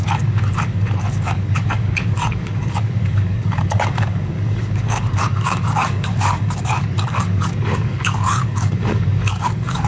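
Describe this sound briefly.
Powdery ice crunching and crackling in dense, irregular little bursts as it is squeezed and packed between gloved hands, over a steady low hum.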